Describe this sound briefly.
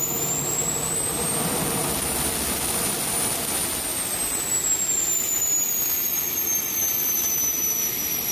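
Small 40,000-rpm jet turbine from an aircraft generator unit running loudly, a high whine over a steady rush.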